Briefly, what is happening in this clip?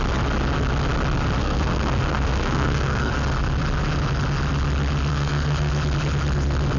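Yuneec Q500 quadcopter's electric motors and propellers running in flight, a loud, steady hum from close up that is clipped and distorted.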